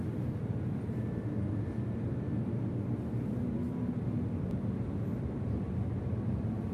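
Steady low rumble of room noise in a large mosque hall with ceiling fans running, even throughout with no clear single event.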